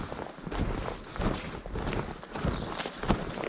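Footsteps of a person walking at an ordinary pace, about two steps a second.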